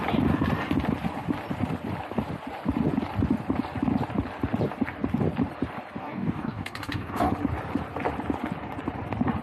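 Bicycle riding over a rough dirt track: a dense, irregular rattle and knocking of the bike and its mounted camera over bumps, with a few sharper clicks about six and a half seconds in.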